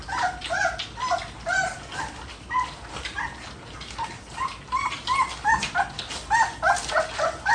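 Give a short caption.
Dogue de Bordeaux puppies whining and squeaking as they crowd a shared food dish.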